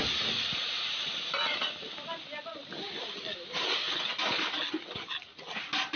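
Water poured into a hot kadai of fried masala paste hits the oil with a loud sizzle right at the start. The hiss of frying fades over the next second or so. A steel spatula then stirs and scrapes around the metal pan in quick strokes.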